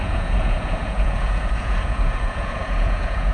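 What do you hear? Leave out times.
A KTM 390 Adventure's single-cylinder engine running steadily at cruising speed. Heavy wind rumble on the microphone and road noise run under it.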